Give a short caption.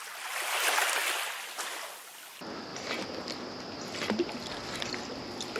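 Water lapping against a bass boat's hull.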